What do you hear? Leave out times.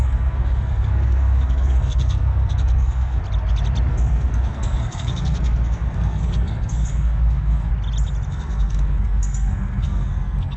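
A flock of pine siskins calling: many short, high chirps, one after another and often in quick clusters, over a steady low rumble.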